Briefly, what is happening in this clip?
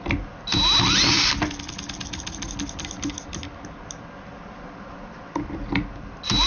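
A cordless drill spins the flywheel of a model M12B four-stroke engine in two short bursts, its motor whine gliding up and down.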